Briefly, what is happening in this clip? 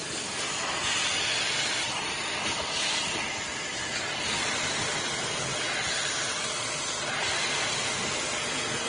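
Shark vacuum cleaner running, a steady rushing hiss of air sucked through its crevice tool as it is worked along a window sill and track, picking up dust and lint.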